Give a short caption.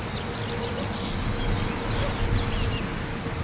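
Birds chirping and singing over a faint low rumble of a distant passenger train, the rumble easing off as the train moves away.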